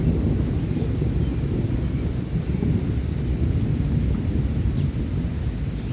Sound effects > Natural elements and explosions
THUN-Samsung Galaxy Smartphone, CU Passing Thunder Nicholas Judy TDC
Passing thunder. Heavy rain and birdsong in background.
thunder, Phone-recording, rain, passing